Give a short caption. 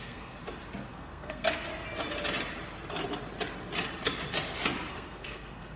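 Irregular light clicks and knocks of a screen-printing press's metal screen frame and registration clamp knobs being handled and adjusted.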